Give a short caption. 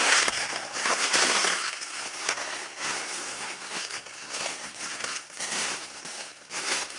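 Plastic bubble wrap crinkling and rustling as it is handled and pulled open by hand, in irregular crackly bursts.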